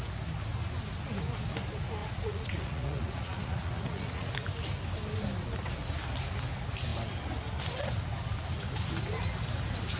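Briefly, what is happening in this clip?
Outdoor ambience.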